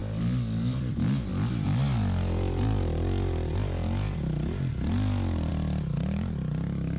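Dirt bike engine revving up and down under throttle, its pitch rising and falling several times, then running steadier near the end.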